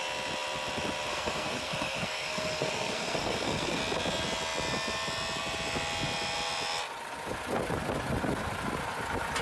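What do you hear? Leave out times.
Hino Profia heavy truck's diesel engine idling steadily, with a steady whine above the engine note.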